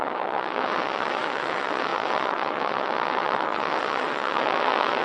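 Airflow rushing past the onboard camera of a radio-controlled ASW 28 scale glider in flight: a steady wind hiss with no motor note.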